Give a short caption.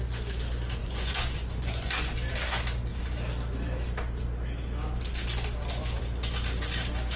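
Foil wrappers of Panini Donruss Optic basketball card packs being torn open and crinkled by hand, with the cards handled and flicked through.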